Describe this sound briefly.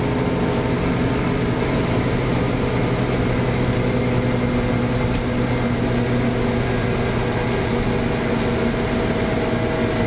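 A NovaBus LFX city bus with a Cummins ISL9 diesel, heard from inside the passenger cabin while the bus is under way: a steady engine hum over road and tyre noise.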